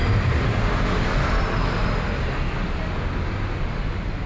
walking on the Road, Traffic Sound, Various shops voices
Sony PCM D50+ Soundman OKM II
Gushan District, Kaohsiung City, Taiwan, 21 May 2014